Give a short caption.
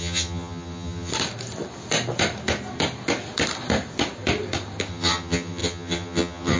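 Small hard items being handled and set down on paper over a carpet.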